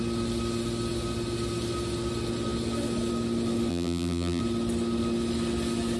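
Hydraulic power unit of a scrap metal baler running steadily, unloaded: an even machine hum with two steady low tones and a fainter higher one over a noisy rumble.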